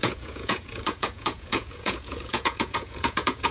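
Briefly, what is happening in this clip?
Two Beyblade Burst spinning tops, Arc Bahamut and Maximum Garuda, battling in a plastic stadium.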